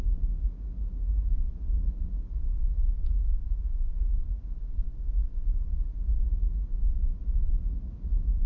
whispering wind recorded in the vent shaft in the kitchen